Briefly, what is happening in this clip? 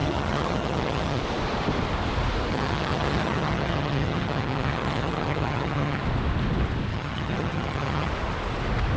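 Ocean surf washing onto the beach, with wind buffeting the microphone in an uneven low rumble.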